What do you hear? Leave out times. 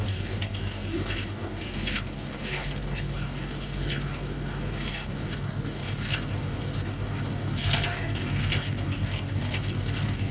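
The diesel engine of a Mertz 3250 floater idling steadily, heard from inside its cab, with scattered light clicks and rattles.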